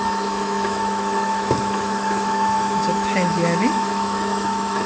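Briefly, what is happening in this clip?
Electric stand mixer running steadily on low speed, its motor giving an even whine as the dough hook turns through runny brioche dough, with a few faint taps.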